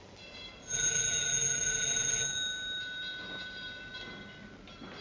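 Telephone bell ringing once, starting about half a second in and lasting about a second and a half, its tone lingering and fading away over the next two seconds.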